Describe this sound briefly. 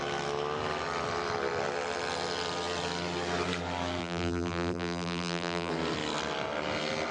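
Single-cylinder speedway motorcycle engines running hard round a dirt oval, the pitch rising and falling continuously as the bikes are revved.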